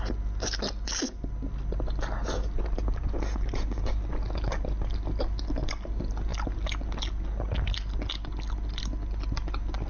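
Close-miked eating sounds: biting, tearing and chewing braised trotter skin and tendon, a dense run of sharp, irregular clicks.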